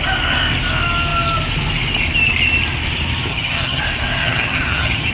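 Outdoor riverside ambience: a steady low rumble with a few faint, short animal calls in the distance.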